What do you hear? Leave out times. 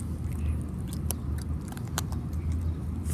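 Cat crunching dry kibble: a series of short, sharp crunches.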